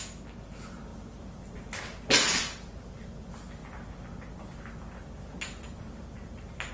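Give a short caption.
Wooden Jenga blocks knocking and clattering on the floor as small dogs nudge at the tower and pull blocks loose, in several separate clatters, one of them longer and ringing.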